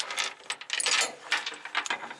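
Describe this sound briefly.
Steel load chains rattling and clanking against the machine and the trailer's steel deck as they are hooked to the tie-down points and pulled tight, in irregular bursts with short pauses.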